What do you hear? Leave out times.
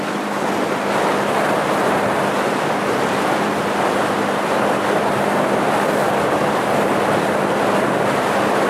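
Motorboat under way.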